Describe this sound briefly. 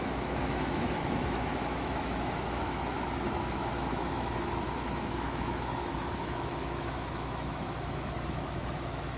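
Tamco S9000 rice combine harvester running steadily while cutting rice, its Isuzu 6HK1 six-cylinder diesel and threshing machinery working under load.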